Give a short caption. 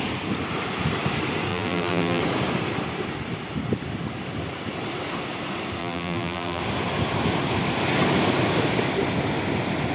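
Sea waves breaking and washing over a rocky, pebbly shore, with several louder surges of surf. Wind buffets the microphone.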